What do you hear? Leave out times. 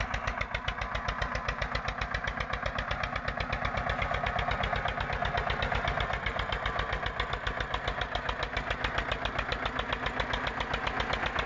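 Eicher 242 tractor's diesel engine running steadily under load while pulling a 16-disc harrow, its exhaust beating in an even, regular rhythm.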